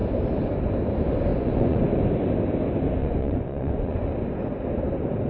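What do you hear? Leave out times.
Surf breaking and foam washing around the camera at the waterline: a steady, low rushing roar of waves close by.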